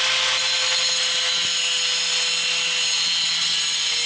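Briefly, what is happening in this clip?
A 4-inch angle grinder running steadily, its disc grinding along the cutting edge of a steel lawn mower blade to sharpen it: a constant high whine over a harsh grinding hiss.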